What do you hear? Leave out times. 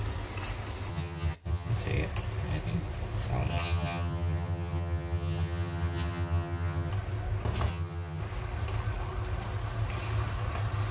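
A stir-fry of chicken, tomato and onion being stirred in a small saucepan over a lit gas burner. There is a steady low hum, with a few sharp knocks of the utensil against the pan.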